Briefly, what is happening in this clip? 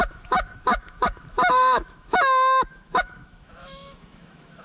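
Duck call blown in a long run of loud, short mallard-hen-style quacks.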